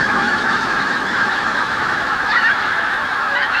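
A large flock of pink-footed geese in flight, many birds honking at once in a steady, dense din.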